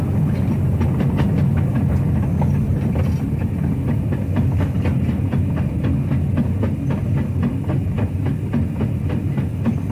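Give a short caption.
1905 W.G. Bagnall narrow-gauge steam locomotive Polar Bear running along the line, heard from its footplate: a steady low rumble with rapid clicking of wheels on track.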